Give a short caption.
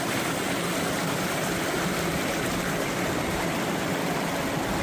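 Shallow mountain creek running over rocks and small boulders: a steady rush of water.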